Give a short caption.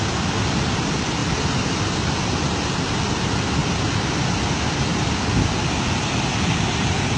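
Flood release rushing down a concrete dam spillway with all eight floodgates open: a steady, loud rush of falling water.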